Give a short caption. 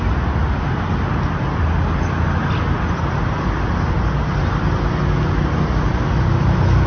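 Steady rumble of road traffic, with no single vehicle standing out.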